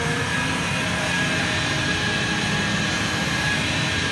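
Electric rotary polisher with a foam pad running steadily while buffing wax on a car's paint: a steady motor whine over the whir of the spinning pad. It gets a little louder at the start.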